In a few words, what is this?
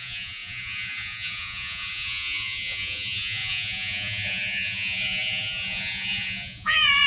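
cat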